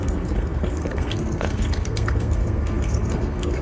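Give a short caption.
Black kitten eating wet cat food from a bowl: a steady run of small, irregular wet chewing clicks.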